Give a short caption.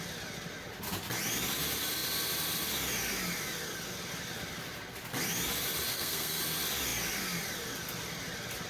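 Countertop blender running on a full jar of thick green smoothie, pulsing.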